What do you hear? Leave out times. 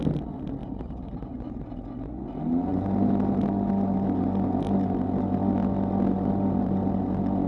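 Off-road vehicle's engine running through sand.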